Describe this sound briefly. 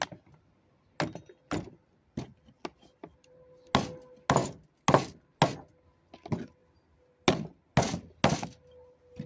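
Claw hammer striking the plastic housing and motor casing of an electric snow blower.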